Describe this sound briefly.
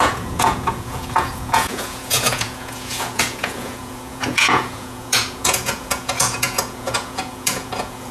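Screwdriver and small screws clicking and clinking against a tuner's sheet-metal chassis as its grounding screws are driven back in: scattered, irregular light metallic taps and clicks.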